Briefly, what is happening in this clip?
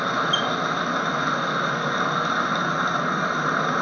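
HO-scale model freight train rolling steadily past on the track.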